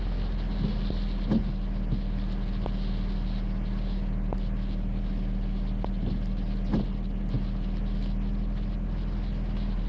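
Steady low hum of a car with its engine running, heard from inside the cabin, under a constant rush of heavy rain and floodwater, with about ten scattered sharp taps of large raindrops hitting the car.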